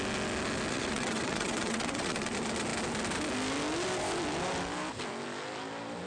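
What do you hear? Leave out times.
Drag-race cars at full throttle off the line and down the strip, the engines' pitch rising and shifting as they accelerate.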